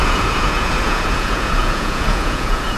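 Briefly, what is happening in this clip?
Ocean surf washing up a sandy beach, a steady rush mixed with wind on the microphone.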